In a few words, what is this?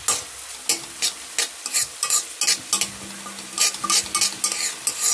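stir-frying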